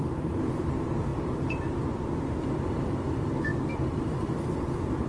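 Steady low background hum of room noise, with no speech. A few faint short high blips sound about one and a half seconds in and again near four seconds in.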